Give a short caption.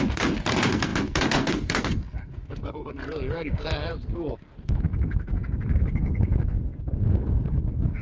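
Waterfowl calling: ducks and geese in a series of rapid repeated calls.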